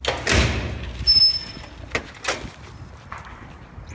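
A door opening, with a loud burst of noise about half a second in, followed by a low rumble of wind and handling on the phone's microphone with a few small knocks.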